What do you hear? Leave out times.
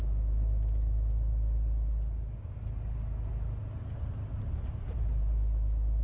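MAN TGX 470 truck's straight-six diesel engine and road noise heard inside the cab while driving, a steady low drone.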